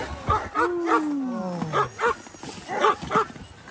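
Sled dogs barking and yipping in quick, repeated short barks, with one long cry sliding down in pitch about a second in.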